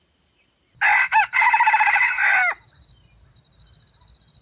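Red junglefowl rooster crowing once: a short first note, then a longer held call that falls away at the end, lasting under two seconds.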